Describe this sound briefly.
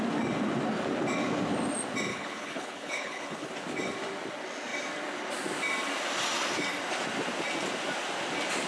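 NJ Transit Comet V passenger coaches rolling past the platform, their wheels clicking over the rails.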